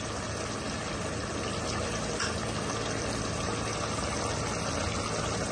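Tomato masala simmering in a kadai over a low flame: a faint, steady bubbling, with a single small click about two and a half seconds in.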